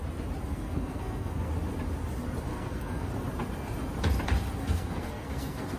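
Low, steady rumble of a railway station interior: escalator machinery and trains. A few short knocks and footsteps about four and a half seconds in.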